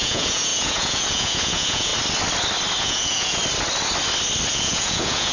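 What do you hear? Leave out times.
A homemade multi-rocket launcher firing a mass of bottle rockets at once: a dense, steady hiss of burning rocket motors, overlapping high wavering whistles, and a running scatter of small cracks and bangs.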